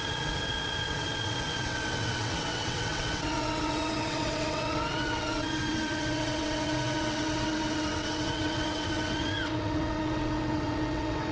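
Cordless drill running steadily as it bores a hole into the edge of a thick acrylic sheet. Its motor whine dips briefly under load and stops about nine seconds in. A steady background hum carries on after it.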